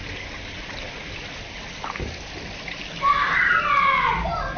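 Steady hiss of running water, and about two-thirds of the way in a high-pitched voice calls out for about two seconds.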